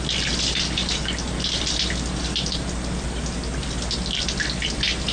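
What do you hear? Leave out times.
A thin stream of liquid pouring and splashing in irregular spurts, over a steady low hum from the old recording.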